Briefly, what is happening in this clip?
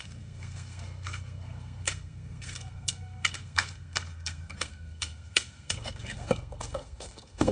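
A hoe chopping and scraping in soil, a run of sharp knocks.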